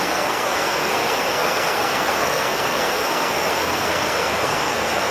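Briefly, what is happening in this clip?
Steady chorus of crickets, a high pulsing trill, over an even background hiss.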